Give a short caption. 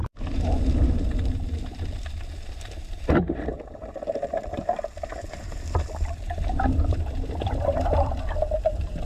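Underwater sound picked up by a diving camera: a heavy low rumble of moving water with wavering gurgles, and a few sharp knocks.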